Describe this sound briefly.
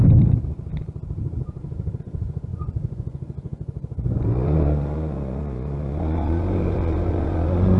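A vehicle's engine running quietly at low revs.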